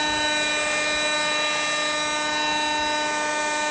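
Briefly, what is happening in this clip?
WORX 20V cordless electric leaf blower running: its motor and fan spin up to a steady whine with a rush of air.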